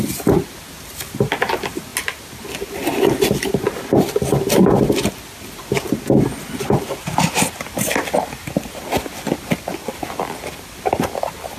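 Handling noise from Adidas Predator Absolute football boots: laces being pulled and threaded through the eyelets, with irregular soft rustles, scrapes and taps of the boot against the table, busiest in the middle.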